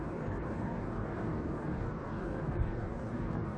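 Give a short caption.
Car driving along town streets, heard from inside the cabin.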